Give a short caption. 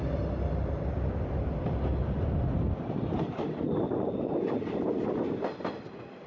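A DE10 diesel-hydraulic locomotive passes close by, its diesel engine rumbling loud and low.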